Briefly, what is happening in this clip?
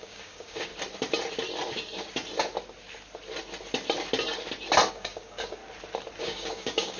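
Fried rice with cabbage sizzling in a steel wok while a metal ladle scrapes and clanks against the wok as the rice is stirred and tossed. The sharp clanks come irregularly.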